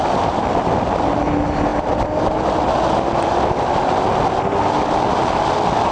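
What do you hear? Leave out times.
Late model stock car's V8 engine running at racing speed, heard from inside the car over heavy road and wind noise.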